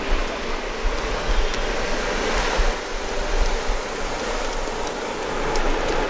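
Wind buffeting the microphone of a camera carried while walking: a steady rushing noise with irregular low rumbling gusts.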